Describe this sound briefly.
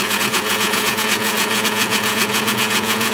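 Electric blender running steadily at full speed, whipping instant coffee, sugar and water into dalgona foam.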